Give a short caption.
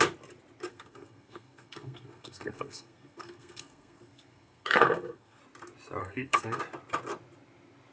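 Scattered clicks and clinks of metal hand tools: nut drivers being handled and turned on the small nuts that hold a metal cover plate down on a circuit board.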